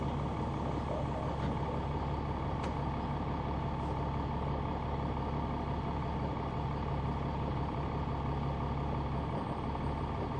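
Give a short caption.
Caterpillar C9 diesel engine of a 2004 Neoplan AN459 articulated bus running steadily, heard from inside the cabin near the rear, with a steady high whine over the low engine sound.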